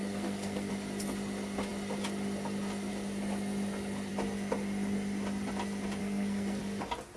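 Washing machine running with a steady electric hum and a few faint ticks; the hum cuts off suddenly about six and a half seconds in.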